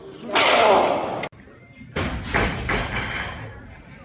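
A loud, strained shout from a weightlifter, about a second long, cut off suddenly. It is followed by a few clanks and knocks of barbell plates with voices in a large training hall.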